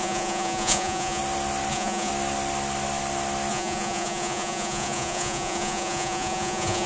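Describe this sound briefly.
Steady electrical hum with faint hiss: the room tone of a quiet room.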